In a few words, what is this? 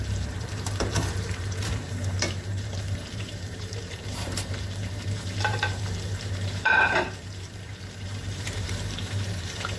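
sizzling sauce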